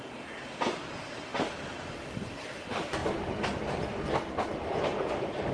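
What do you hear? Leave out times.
Passenger train carriage running on the track, heard from inside: a steady rumble with irregular sharp clacks and knocks from the wheels and the rattling carriage.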